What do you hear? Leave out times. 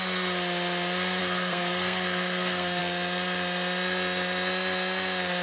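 Two-stroke chainsaw mounted in a chainsaw sawmill, ripping a log lengthwise into boards.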